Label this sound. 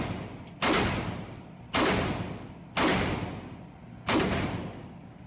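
rifle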